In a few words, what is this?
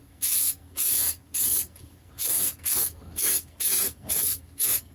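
spray paint can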